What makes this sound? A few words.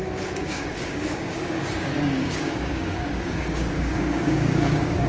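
vehicle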